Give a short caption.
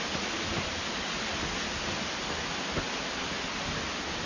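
Steady hiss and patter of water falling from a cliff-edge waterfall onto a wet stone path.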